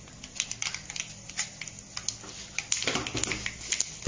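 Mustard seeds popping and crackling in hot oil in a steel pan: a few scattered pops at first, growing denser about three seconds in as the seeds start to splutter. A short low thump near the end.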